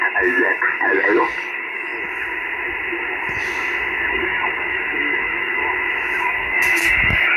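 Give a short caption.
Shortwave receive audio from an Icom IC-705's speaker on the 20 m band.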